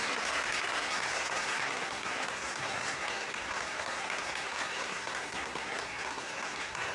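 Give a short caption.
Audience applauding.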